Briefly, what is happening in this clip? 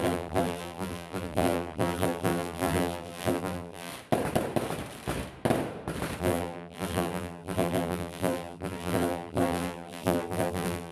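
Festival fireworks.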